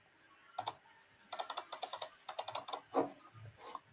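Computer keyboard typing: a single keystroke about a second in, then two quick runs of key clicks between about 1.5 and 3 seconds.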